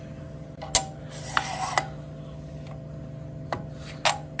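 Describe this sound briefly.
Metal 1-2-3 setup blocks being set down and slid on an aluminium fixture plate.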